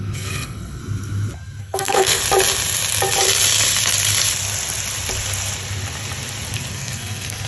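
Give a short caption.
Chopped onions, chillies and spices sizzling in hot oil in a frying pan on a gas burner, stirred with a wooden spatula.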